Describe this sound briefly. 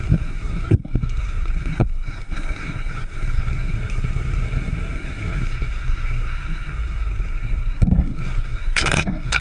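Dirt bike engine running with its revs rising and falling, heard from a camera mounted on the bike as it rides a rough, rocky trail. Sharp knocks and clatter come as the bike jolts over rocks.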